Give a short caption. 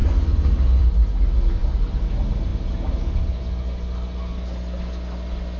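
Steady low electric hum of aquarium equipment.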